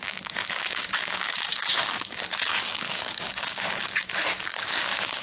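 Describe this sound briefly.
Foil wrapper of a Topps Bazooka baseball card pack crinkling and tearing as it is pulled open by hand.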